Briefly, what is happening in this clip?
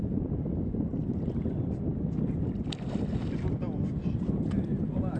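Steady low rumble of wind on the microphone aboard a small boat.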